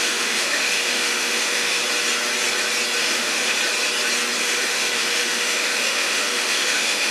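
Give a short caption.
Iroster 600 coffee roaster running steadily during a roast: an even whoosh of its fan and drum with a low motor hum, unchanging throughout.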